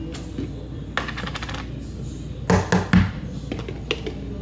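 Screw lid of a plastic mayonnaise jar being twisted open by hand: a quick run of light clicks, then three sharp loud clicks in about half a second, and a few fainter ticks.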